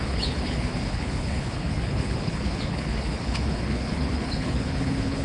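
Outdoor park ambience: a steady low rumble with a few short, high bird chirps scattered through it.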